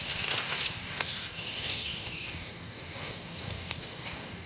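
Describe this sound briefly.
An insect trills steadily at a high pitch throughout. Over it come scattered short scrapes and rustles of hands working through dry, crumbly soil.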